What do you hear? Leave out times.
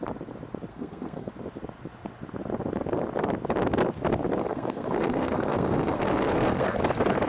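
Road traffic: passing vehicles swell and fade over a steady low hum.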